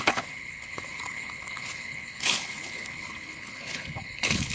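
Night insects chirring in one steady, unbroken high tone. Over it come short bursts of footsteps and rustling on dry leaf litter: at the start, about two and a half seconds in, and a longer one near the end.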